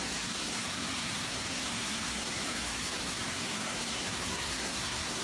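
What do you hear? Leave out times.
Steady rushing noise of a running cooling tower, with a low steady hum underneath.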